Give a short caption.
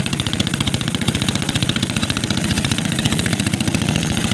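Two-wheel walking tractor's single-cylinder diesel engine running loud under load as it pulls a disc plough, with a rapid, hard-popping exhaust beat.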